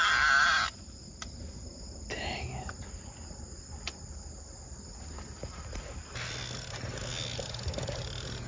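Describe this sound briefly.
Crickets chirping steadily in a high, even pulsing drone, with scattered small clicks and rustles of handling.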